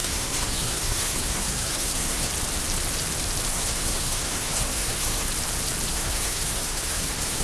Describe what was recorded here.
Inside the forest as it starts to rain. The sound of the water drops on the tree leaves and pouring down the trunks and path. Wahlhausen, Wald, Regen, Innerhalb des Waldes als es zu regnen beginnt. Die Klänge der Wassertropfen auf den Blättern und wie sie die Baumstämme herunterlaufen. Wahlhausen, forêt, pluie, En forêt, alors qu’il commence à pleuvoir. Le son de l’eau qui goutte sur les feuilles des arbres et coule le long des troncs sur le chemin.